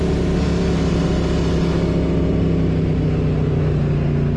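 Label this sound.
ATV engine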